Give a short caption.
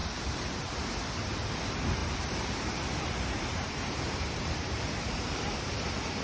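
Steady rushing of whitewater from a fast mountain river tumbling through a rocky gorge below, with a fluctuating low rumble underneath.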